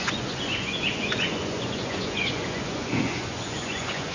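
Outdoor background noise with a few faint bird chirps about a second in, and a brief soft low sound a little after three seconds.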